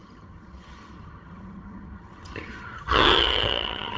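A man breathing out loudly once, a short sigh about three seconds in, after faint room tone.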